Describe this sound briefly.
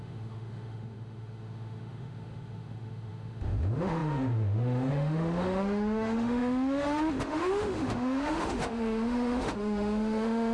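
Drift car engine idling steadily.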